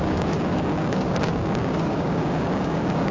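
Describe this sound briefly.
Dodge Charger patrol car driving fast, heard from inside the cabin: steady engine and road noise, with the engine's pitch slowly rising and falling as the car speeds up and slows, and a few scattered clicks.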